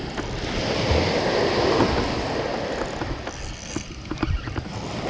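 Small waves breaking and washing up a sand beach, swelling about two seconds in and then easing, with a few faint clicks.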